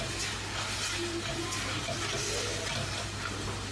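Spiced mushroom and tomato masala sizzling in an open pressure cooker while a silicone spatula stirs it, with soft scrapes against the pan; the spices are being sautéed.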